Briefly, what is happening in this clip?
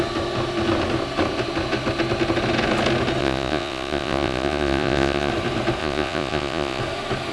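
MakerBot Replicator 3D printer printing: its stepper motors whir and buzz as the print head and build plate move, over a steady hum.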